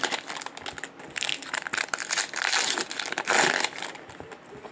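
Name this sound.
card pack wrapper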